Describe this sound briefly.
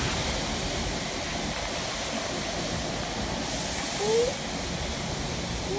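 Storm-force gusting wind rushing through trees, a steady wash of noise.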